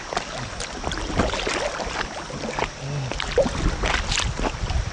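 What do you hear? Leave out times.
Fast floodwater splashing and slapping around an Intex inflatable kayak, with many irregular sharp ticks and splashes over a steady low rumble of moving water.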